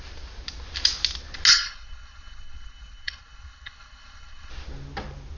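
Long-nosed utility lighter being triggered to light rosemary garnishes: a quick run of sharp clicks about half a second in, the loudest near the end of the run, then a few single clicks spaced out.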